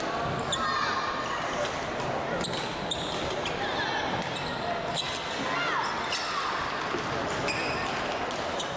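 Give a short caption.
Badminton hall ambience: repeated sharp racket strikes on shuttlecocks and footfalls on the wooden court floor, over indistinct chatter of many voices in a large, echoing hall.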